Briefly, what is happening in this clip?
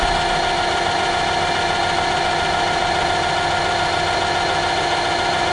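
Metal lathe running at a steady speed just after spinning up, a steady whine of several tones over the motor's hum.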